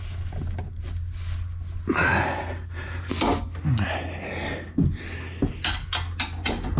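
A mechanic shifting around beside a car's front wheel and handling hand tools: rustling movement, then several sharp metal clanks and knocks, the loudest about five and seven seconds in, over a steady low hum.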